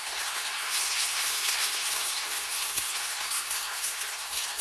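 Marinated chicken pieces deep-frying in hot oil in a steel kadai: a steady sizzle full of small crackles. There is one sharp click near the end.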